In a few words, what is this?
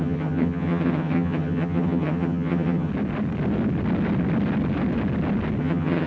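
artillery bombardment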